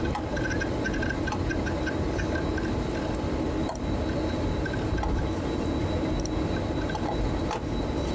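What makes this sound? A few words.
computer clicks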